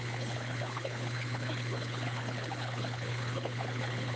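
Metal lathe taking a facing cut on a large aluminium disc: a steady low machine hum under a constant fine crackle of chips coming off the cut.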